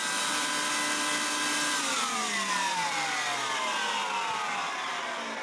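Hoover SteamVac carpet cleaner's motor running steadily with its rotating brushes spinning. About one and a half seconds in it cuts out and winds down, its whine falling steadily in pitch.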